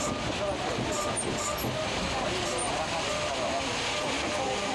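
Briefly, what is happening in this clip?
Steady rumble of a moving vehicle with people's voices chattering over it.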